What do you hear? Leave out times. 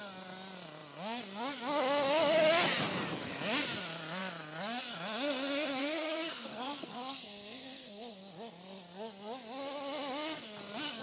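Kyosho RC monster truck's small engine revving up and down over and over as the truck drives.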